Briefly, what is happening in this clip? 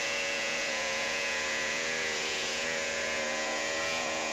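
Minibike's small air-cooled engine held at high revs while its rear tyre spins against the pavement in a burnout, shredding a cut flat tyre off the rim. The engine note dips and climbs back up a few times.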